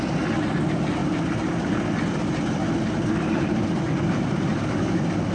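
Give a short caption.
Portable drum concrete mixer running steadily, a loud continuous engine noise.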